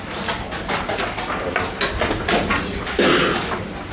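Chess tournament hall room sound: a few sharp wooden clicks of pieces set down and clock buttons pressed, about one and a half to two and a half seconds in, then a short burst of noise about a second later.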